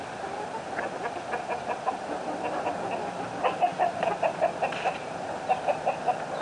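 Backyard chickens clucking: a run of short clucks, several a second, loudest about three and a half seconds in.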